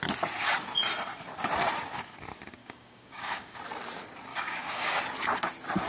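Pages of a hardback picture book being turned by hand: a series of paper rustles and swishes, with a sharp tap about five and a half seconds in.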